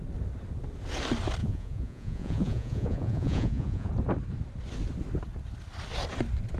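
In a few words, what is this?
skis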